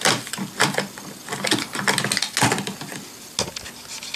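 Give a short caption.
Hard drive in its metal sled being slid into a MacBook's drive bay and settled by hand: a string of irregular light clicks and knocks.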